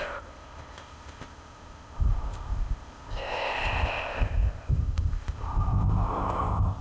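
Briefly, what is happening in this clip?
A woman breathing deeply and audibly in time with slow seated arm strokes.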